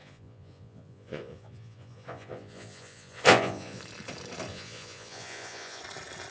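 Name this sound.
water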